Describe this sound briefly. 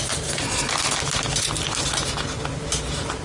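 Clear plastic sticker packet crinkling as it is handled.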